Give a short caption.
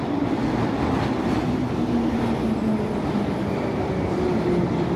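London Underground tube train slowing.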